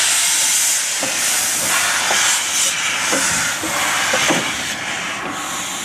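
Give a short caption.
Andrew Barclay 0-4-0 saddle tank steam locomotive moving off slowly with its cylinder drain cocks open: loud, steady steam hissing with slow, uneven exhaust beats.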